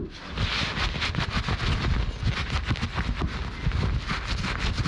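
A cloth rubbing and wiping a small chrome metal bracket held close by: a fast, irregular run of scuffs and little clicks. A single sharp knock comes at the very start.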